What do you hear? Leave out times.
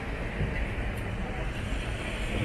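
Tour coaches' diesel engines running as they pass close by, a steady low rumble that swells and fades, over street noise and crowd chatter.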